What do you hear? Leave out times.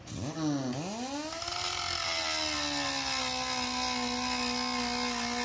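Gison GP-919H 7-inch pneumatic vertical grinder.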